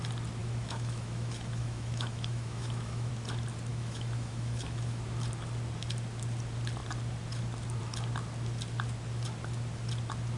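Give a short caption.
Greyhound licking frozen dog ice cream out of a small cup: a continuous, irregular run of wet tongue clicks and smacks against the cup, over a steady low hum.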